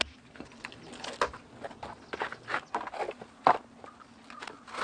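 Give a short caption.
Wooden concrete form boards being pried and pulled off a newly set concrete curb: faint, irregular knocks and scrapes of wood against concrete, with footsteps on gravel.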